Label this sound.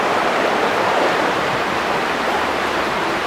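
doused campfire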